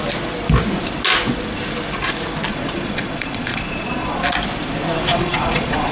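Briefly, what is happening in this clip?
Scattered small clicks and taps of a precision screwdriver and tiny screws against the metal cover plate of a smartphone as the plate is screwed down.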